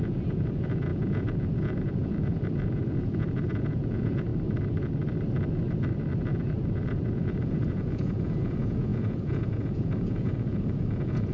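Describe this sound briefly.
Steady cabin noise of a Boeing 777-200 airliner in flight: a loud, even, deep roar of engines and rushing air, with a faint steady high whine above it.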